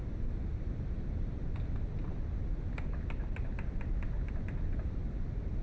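Steady low rumbling noise, with a quick run of about ten light clicks in the middle, three or four a second.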